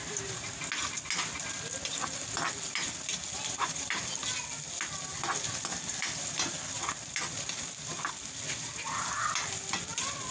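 Sliced onion and garlic sizzling in hot oil in a wok, with a metal spatula scraping and clacking against the pan as they are stirred, in irregular sharp strokes over the steady sizzle.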